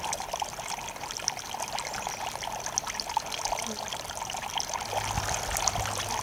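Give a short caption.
Garden fountain water trickling and splashing steadily over rocks.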